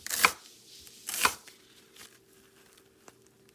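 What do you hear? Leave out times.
Chef's knife dicing potato and red onion on a wooden cutting board.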